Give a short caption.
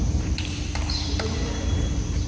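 Steady background hum of a badminton hall.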